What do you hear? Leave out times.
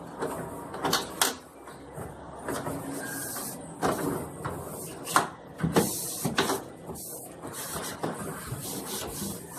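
Irregular knocks, clatters and short scraping or scrubbing noises from household items being handled and cleaned.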